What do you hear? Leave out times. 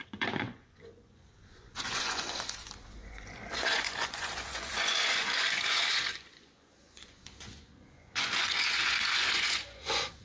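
Small metal double-cap rivets poured from a plastic bag into a beech-wood tray, rattling and clinking in long cascades.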